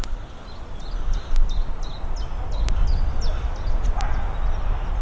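A small songbird singing a run of short, high chirps over a steady low rumble on the microphone, with a few sharp clicks scattered through.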